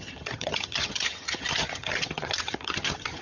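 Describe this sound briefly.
Clear plastic shrink-wrap film being peeled off a phone box, crinkling and crackling in quick irregular snaps.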